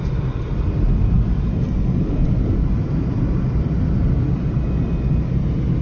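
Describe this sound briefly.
Steady engine and road noise inside the cabin of a moving Nissan Tiida, mostly a low rumble.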